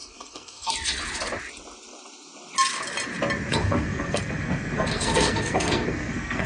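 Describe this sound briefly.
Metal tongs clinking and scraping against a stainless pan, wire rack and mesh strainer as fried tater tots are lifted out one after another, over a steady hiss.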